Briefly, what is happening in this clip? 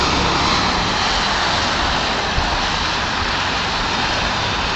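Steady rumble of heavy truck engines and slow traffic heard from inside a car, with hiss from the wet road.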